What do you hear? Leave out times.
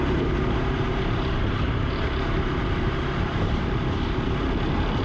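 Honda Super Cub C125's small single-cylinder engine and exhaust running under way while riding, its note shifting up and down now and then with changes of speed, over a steady rush of road and wind noise.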